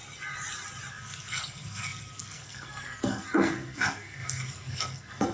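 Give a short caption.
Wooden spatula faintly scraping and knocking against a frying pan now and then as ginger-garlic paste and green chilli are stirred in oil.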